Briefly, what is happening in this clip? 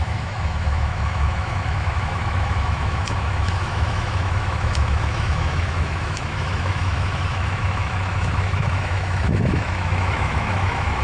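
Truck engine running steadily with a low drone.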